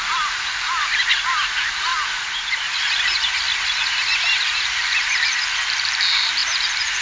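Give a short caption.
A flock of red-necked stints calling: many short, overlapping high chirps and twitters over a steady background hiss.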